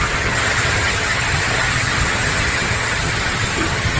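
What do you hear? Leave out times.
Potato pieces frying in oil in an aluminium kadai: a steady sizzling hiss.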